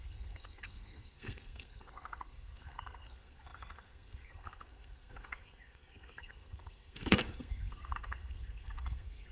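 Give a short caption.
Wild turkeys calling near the microphone.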